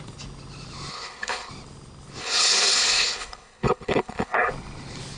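A soft hiss of air lasting about a second, midway, then a sharp light click near the end as a small glass essential-oil bottle is set down on the wooden desk.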